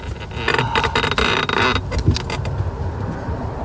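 Rustling and crinkling of takeout food packaging being handled for about a second, followed by a single dull thump.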